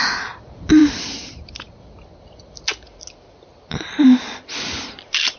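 Close-miked kissing by a woman: about five wet lip smacks, some with a short hummed "mm", between breathy inhales and exhales.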